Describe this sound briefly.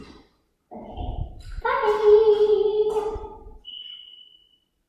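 Glass-paned double doors being swung shut.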